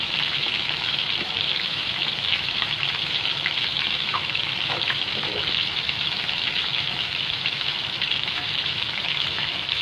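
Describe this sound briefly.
Marinated prawns frying in hot oil in a pan: a steady sizzle, with a few short sharp clicks standing out here and there. They are being fried until they turn red.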